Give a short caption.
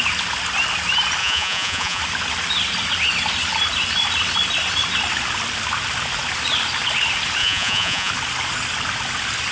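Flowing water running steadily.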